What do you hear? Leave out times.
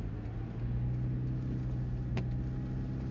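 Car cabin noise while driving on a wet road: a steady low rumble of engine and tyres, with the engine's hum shifting in pitch.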